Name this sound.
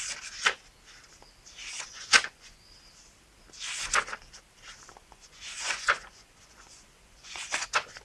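book pages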